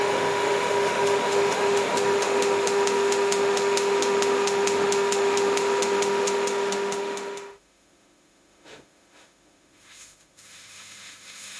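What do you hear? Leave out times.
TIG welding arc from an EWM Tetrix 300 AC/DC Comfort 2.0 on stainless steel.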